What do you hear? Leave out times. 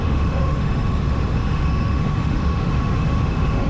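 Steady Airbus A320 flight-deck noise.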